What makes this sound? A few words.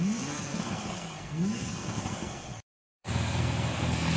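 car exhaust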